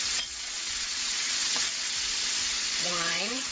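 Shrimp, garlic and butter sizzling loudly in a hot sauté pan, the sizzle flaring up in the first seconds as lemon juice is poured in.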